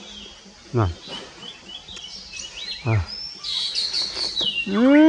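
Small birds chirping repeatedly in the background. A man makes short grunts and then a loud, drawn-out 'mmm' near the end.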